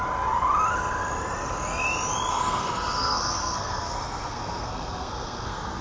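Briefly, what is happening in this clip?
Electric motor whine of a Tamiya TT02 RC car on a full-throttle speed run, rising steadily in pitch as the car accelerates.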